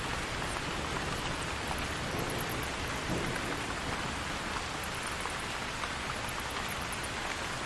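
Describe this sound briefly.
Steady rain with low rolls of thunder.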